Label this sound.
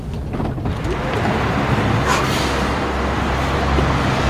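van engine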